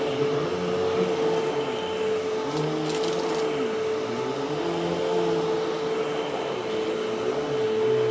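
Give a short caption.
Hoover upright vacuum cleaner running on a rug with a steady whine, pushed back and forth.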